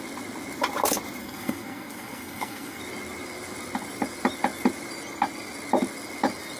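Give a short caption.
Scattered light clicks and taps from handling an eyeshadow palette and makeup brush.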